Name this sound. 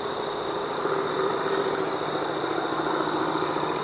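vehicle engine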